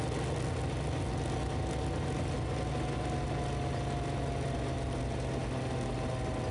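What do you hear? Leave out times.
ATV engine running steadily while riding along.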